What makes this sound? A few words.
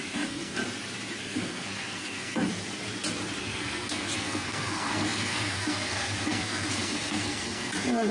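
frying pan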